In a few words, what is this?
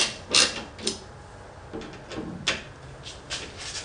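hand tool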